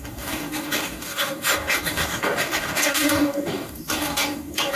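Metal spatula scraping across the steel plate of a flat-top griddle in a few separate rasping strokes as it shifts the pancakes.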